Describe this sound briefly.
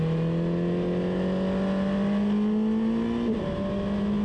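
Vehicle engine heard onboard at speed on a race track.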